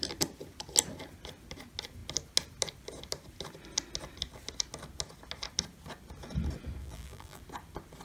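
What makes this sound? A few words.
relid tool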